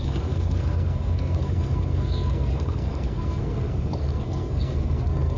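Harbour water sloshing and lapping against a moored yacht's hull and the dock, over a steady low rumble.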